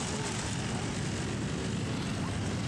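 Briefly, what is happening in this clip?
A stream of motorcycles riding past, a continuous engine din with several engines revving up and down.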